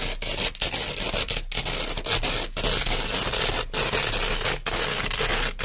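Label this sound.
Velcro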